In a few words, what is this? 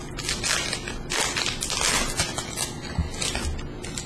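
booster pack wrapper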